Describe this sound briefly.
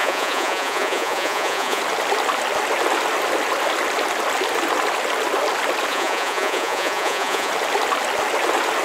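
Shallow stream water running steadily: an even, unbroken babble.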